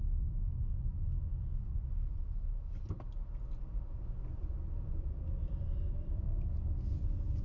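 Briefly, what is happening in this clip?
Steady low rumble of a car driving on a paved road, heard from inside the cabin: tyre and engine noise.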